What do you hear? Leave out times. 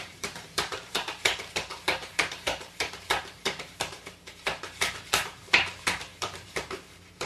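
Tarot deck being shuffled by hand.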